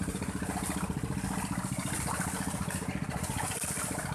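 A small engine running steadily with an even, rapid putter, and a single sharp click about three seconds in.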